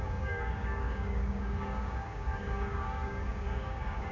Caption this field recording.
Every Saturday at noon Linz tests its warning sirens - a sound heard city wide. The 12 o'clock bells ring at the same time. At this place in Bindermichl Park they all sound from the mid distance. Rap playing from a kid's phone is nearer, as is the shuffling of his feet on gravel. There is a strong wind from the south blowing autobahn roar towards this spot.